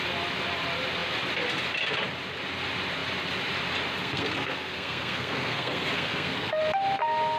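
Noodles frying in a wok over a gas burner: a steady sizzle with the burner's roar under it, and the metal ladle scraping and tossing the noodles. Near the end, two sharp metal clangs leave a ringing tone.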